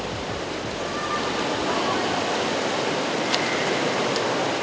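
Water splashing from a swimmer's front-crawl strokes in a swimming pool: a steady wash of splashing that grows louder about one and a half seconds in.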